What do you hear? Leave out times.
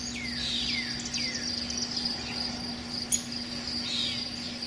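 Backyard songbirds calling at the feeders in short, falling chirps over a steady high insect trill, with occasional sharp ticks.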